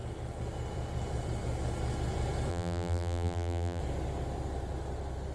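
Diesel engine of a JR Shikoku 2000-series tilting railcar idling while the train stands stopped: a steady low rumble that grows a little louder toward the middle, then eases.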